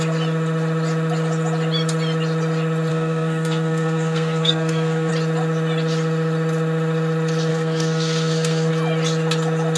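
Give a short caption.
Steady electrical buzzing hum at one low pitch with many overtones, unchanging throughout, with a few faint clinks of a utensil stirring in a cooking pan.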